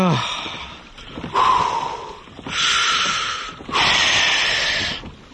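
A man's short, falling groan of pain, then three heavy breaths blown out one after another, the last the longest. He is breathing through the pain of a fresh catfish-spine puncture in his hand.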